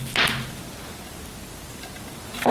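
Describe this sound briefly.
Kitchen knife slicing lengthwise through the moist flesh of a beefsteak fungus (Fistulina hepatica) on a wooden cutting board.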